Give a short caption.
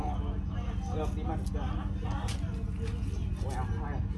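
Background voices of several people talking, not clearly worded, over a steady low hum, with a couple of sharp clicks or knocks.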